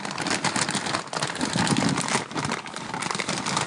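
A soft bag rustling and crinkling in the hands with irregular crackles, as a microphone is drawn out of it.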